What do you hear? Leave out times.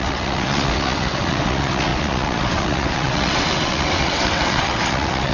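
Diesel locomotive and a string of tank cars rolling slowly through a rail yard, with a steady low rumble and wheel clatter.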